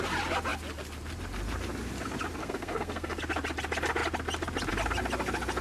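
Off-road Jeep crawling slowly over snow-covered logs and rocks: a steady low engine rumble under a dense, rapid crackle of snow and debris crunching.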